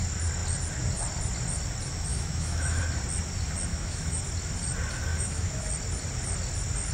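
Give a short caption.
Summer insects trilling: a high, steady drone.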